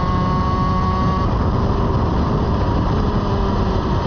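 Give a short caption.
Honda CR125 two-stroke single-cylinder shifter kart engine running hard at racing speed, heard onboard. Its pitch climbs through each gear and drops sharply at the upshifts.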